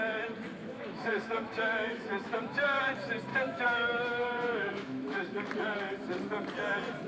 15O - Occupy Den Haag, system change